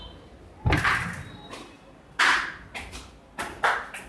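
A few separate knocks and thumps: a dull thump about a second in, the loudest sharp knock about two and a half seconds in, then lighter knocks near the end.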